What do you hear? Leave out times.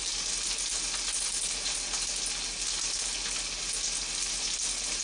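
Cooking oil sizzling steadily in a frying pan, with scattered small pops.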